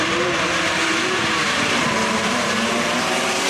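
Racing ATV engine at full throttle during a sand drag run, its pitch wavering and sagging, then climbing again near the end.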